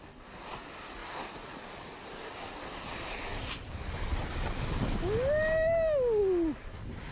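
Skis hissing and scraping over granular spring corn snow on a fast run, with wind noise on the microphone building from about halfway. Near the end a person lets out one long, high whoop that rises and then falls in pitch.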